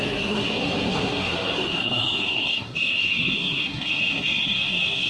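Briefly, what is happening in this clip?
Honda CG 160 Fan motorcycle's single-cylinder four-stroke engine revving hard through long wheelies, mixed with wind on the microphone and the engine of the motorcycle carrying the camera.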